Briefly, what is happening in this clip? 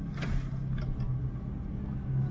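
A steady low engine rumble with a hum, and a few sharp clicks or knocks.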